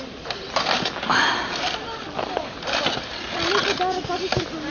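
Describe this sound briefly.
Children's voices outdoors.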